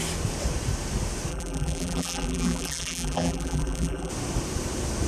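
A few short, sharp clinks of a metal spoon and dishes, about four over a couple of seconds, over the steady low sound of the squid adobo simmering in a wok on the gas burner.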